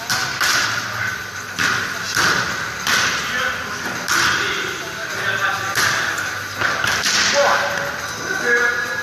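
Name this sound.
volleyball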